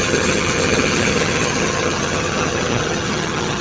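Revox A77 MkIV reel-to-reel tape deck spooling tape in fast rewind: a steady, nice and quiet hum from the reel motors and transport, with no rattles.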